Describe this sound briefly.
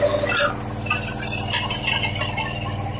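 A JF 50 Maxxium forage chopper running steadily while making corn silage, with chopped corn plants falling onto the silage pile in an irregular crackle and a few sharp clicks.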